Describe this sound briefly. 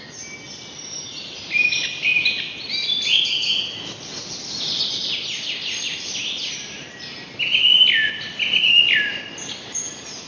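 Several songbirds singing, a busy run of quick chirps and short trills with some notes stepping down in pitch, over a faint steady outdoor hiss.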